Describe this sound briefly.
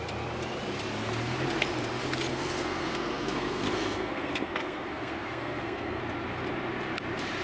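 Car engine and road noise heard from inside the cabin while driving.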